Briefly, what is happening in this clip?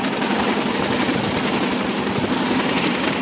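Bamboo train (norry) running steadily along the rails: the drone of its small engine mixed with the rattle of its wheels on the track.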